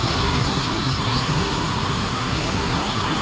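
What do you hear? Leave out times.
Outdoor town ambience: a steady low background hum with small birds giving short, high chirps scattered throughout.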